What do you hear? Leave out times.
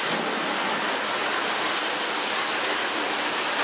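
Automatic detergent-powder packaging line running: a steady, even mechanical noise from the bagging machine and its conveyors, with no distinct strokes or pauses.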